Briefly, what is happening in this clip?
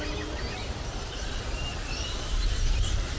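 Small birds chirping in woodland, short calls scattered throughout.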